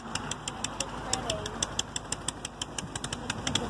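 Gas walk-behind push mower engine running steadily as it is pushed across grass, with a regular run of sharp ticks, about six a second.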